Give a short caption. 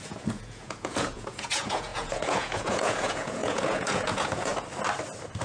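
Plastic shrink wrap crinkling and a cardboard trading-card box being handled and opened, in irregular crackles and taps.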